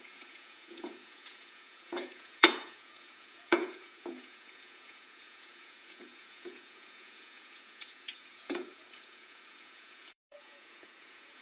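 Squid adobo simmering in a pan, with a steady bubbling hiss, while a utensil stirs it and knocks and scrapes against the pan several times. The knocks come mostly in the first half, and the loudest is about three seconds in.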